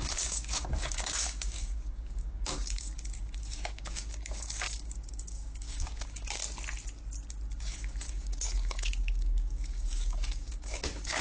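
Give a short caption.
Clear green slime squeezed and kneaded by hand, crackling and popping in irregular bursts.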